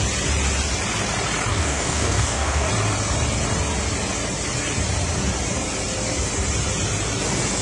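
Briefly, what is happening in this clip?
Helicopter noise heard from aboard: the steady run of engine and rotor, with wind rushing past the microphone.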